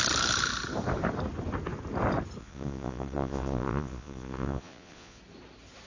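Strong cold wind buffeting the microphone in irregular gusts, cutting off abruptly about four and a half seconds in.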